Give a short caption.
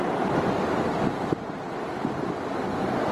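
Ocean surf washing onto a sandy beach, a steady wash that swells and eases, with wind buffeting the microphone.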